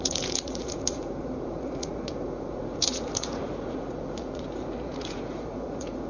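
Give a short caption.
Small wooden game pieces clicking against one another in a hand and being set down on a table. The sharp clicks come in scattered small clusters over a steady low room hum.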